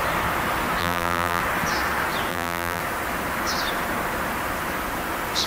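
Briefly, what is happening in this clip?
A handful of short, high, falling bird chirps.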